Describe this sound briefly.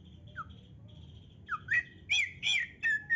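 Oriental magpie-robin (kacer) singing.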